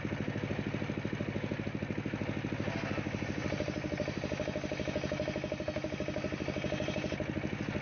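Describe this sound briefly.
Homemade circular saw bench running steadily, its blade ripping waru wood into battens and throwing sawdust. The level holds even throughout.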